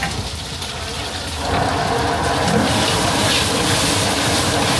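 Food sizzling and frying in a hot wok: a steady hiss with fine crackle that grows louder and fuller about one and a half seconds in.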